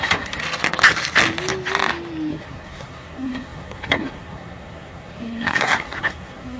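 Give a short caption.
Handling noise from a wire-mesh cage lid being gripped and moved: a series of scrapes and rustles.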